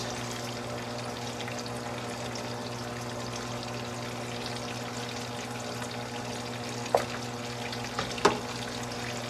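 Bacon sizzling steadily as it fries in a pan, over a steady low hum. Two short clicks sound near the end.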